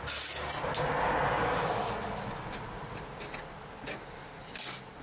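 A few light clicks and scrapes from a ruler and marker being set down and moved on a steel plate while layout lines are marked. Behind them a faint rushing noise swells and fades over the first few seconds.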